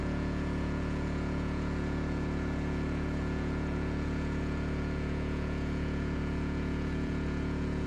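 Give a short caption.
Snowblower engine running steadily under load, its pitch shifting slightly now and then.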